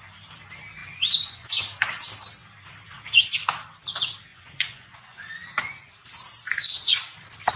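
Baby long-tailed macaque crying in several bursts of high-pitched squeals and rising squeaks, the longest run near the end.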